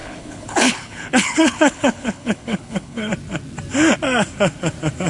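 A man's voice panting and groaning in short, rapid gasps, several a second, as he collapses in distress.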